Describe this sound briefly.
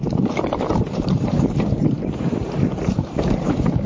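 Enduro mountain bike, a Vitus Sommet 29, ridden fast down rocky singletrack: a constant rattle and clatter of tyres, suspension and chain over the stones, with wind buffeting the helmet camera's microphone.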